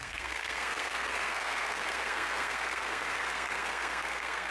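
Audience applauding steadily in a large auditorium after a speech.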